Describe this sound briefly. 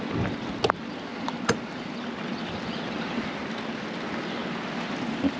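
Steady rushing noise of wind and rain outdoors.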